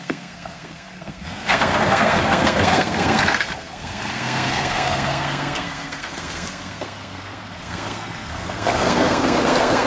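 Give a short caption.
A car driving off fast on a gravel dirt road.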